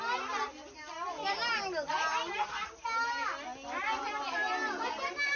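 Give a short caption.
Children's voices chattering and calling out over one another, several at once, high-pitched and lively.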